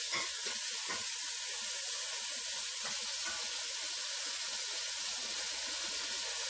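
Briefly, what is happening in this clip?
Chopped onion and tomato hitting hot oil in a stainless steel pan with frying shredded dried beef.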